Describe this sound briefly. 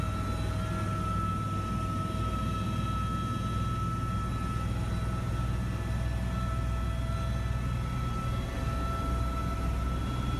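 Helicopter engine and rotor noise heard inside the cabin in flight: a loud, steady low drone with a thin steady whine on top.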